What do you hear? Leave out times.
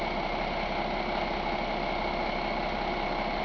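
2013 Cummins ISX15 inline-six diesel engine idling steadily, an even low rumble with a constant whine over it.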